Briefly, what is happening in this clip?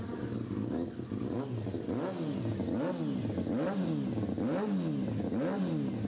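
2005 Yamaha YZF-R6's inline-four engine through a Termignoni slip-on exhaust, idling steadily.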